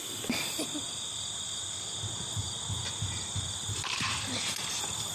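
A bat striking a ball with one sharp crack about three and a half seconds in, followed by a second sharp click less than a second later. A steady high-pitched insect drone runs underneath.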